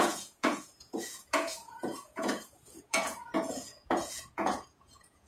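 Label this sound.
spatula in pan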